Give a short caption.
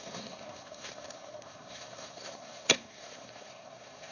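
Electric pepper mill grinding black pepper into a pot in two runs, a steady motor-driven grind.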